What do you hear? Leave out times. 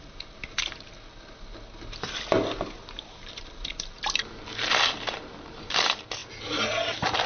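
Light clicks and knocks of bowls and utensils.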